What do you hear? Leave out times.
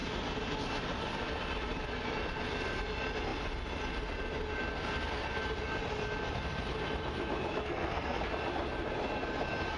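Autorack freight cars of a long freight train rolling steadily past close by: a continuous rumble and rattle of steel wheels on rail, with a few thin steady whining tones over it.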